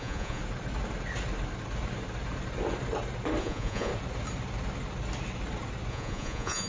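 Metal hand tools clinking and knocking together as they are picked out of a pile on the floor, a few times in the middle and once sharply near the end, over a steady low hum.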